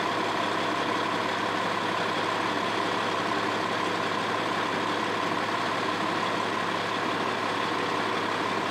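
Large diesel engine of a fire engine idling steadily, a constant low hum.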